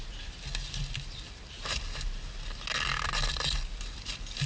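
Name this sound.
gravel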